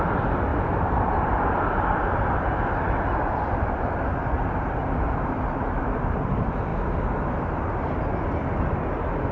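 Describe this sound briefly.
Jet airliner engines: a steady rumble that slowly fades.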